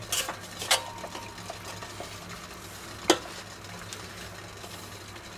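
A metal spoon and pan knock and click against a spätzle slicer and its plastic hopper on a pot, a few sharp strikes with the loudest about three seconds in. Under them is the steady hiss of water boiling in the pot.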